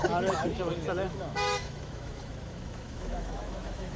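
A single short car horn toot, about one and a half seconds in, over the steady low hum of a car engine running close by.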